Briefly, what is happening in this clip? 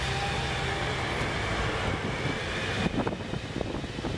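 Hino AK bus engine running under way with its aftermarket "jet" exhaust, heard from inside the cabin as a steady low drone.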